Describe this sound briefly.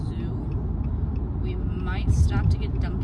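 Steady low road rumble inside a moving car, with a person's voice talking over it.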